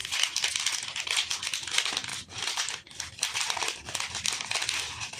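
Foil-lined plastic snack wrapper crinkling and tearing as hands open it and pull out wafer rolls: a dense run of crackles with a few brief pauses.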